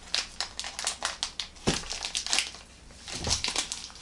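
Irregular crinkling and crackling as the packaging of a broken chocolate bark bar is handled, with one sharper click about two seconds in.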